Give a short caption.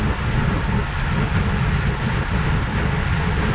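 Wind rushing over an action camera's microphone on a road bike moving at about 22 mph: a loud, steady, deep rush with no break.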